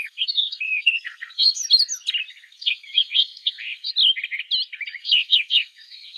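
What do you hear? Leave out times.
Birds chirping.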